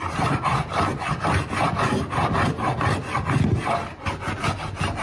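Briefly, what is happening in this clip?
Small hand block plane shaving the edge of a glued-up wooden drawer side in quick repeated strokes, its blade dull.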